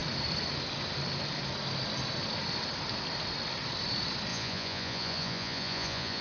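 Steady outdoor background noise: an even hiss over a low hum, with four faint high ticks at uneven gaps.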